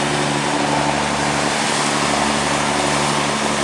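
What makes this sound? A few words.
tugboat engine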